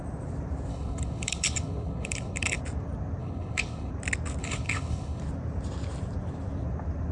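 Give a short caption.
Rhyolite biface being worked with an antler tool.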